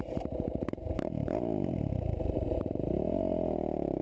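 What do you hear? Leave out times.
Enduro motorcycle engine running at low revs while the bike is ridden slowly over rough ground, with knocks and rattles from the bike.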